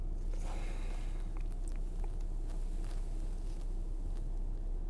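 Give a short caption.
Car driving, with a steady low rumble of road and engine noise heard from inside the cabin.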